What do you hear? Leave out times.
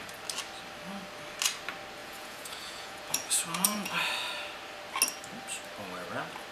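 Screwdriver, small screws and hand tools clicking and clinking against the inverter's finned metal case and the bench, in a string of irregular sharp taps and knocks.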